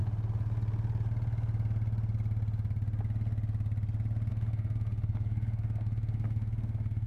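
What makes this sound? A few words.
ATV engine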